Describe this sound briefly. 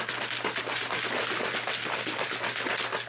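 Plastic shaker bottle of protein shake shaken hard to mix the powder into water: a fast, continuous rattle in three bouts with two short pauses.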